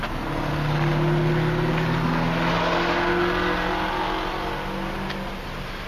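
A car engine running with a steady low hum, joined by a wash of road noise that swells to a peak about three seconds in and then fades.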